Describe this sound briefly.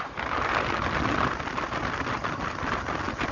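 Wind buffeting the microphone over the motor and road noise of a small motorcycle riding at speed, a steady rushing noise that briefly drops and changes a couple of times.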